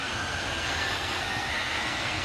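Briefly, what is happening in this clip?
Airbus A330 jet engines spooling up for takeoff.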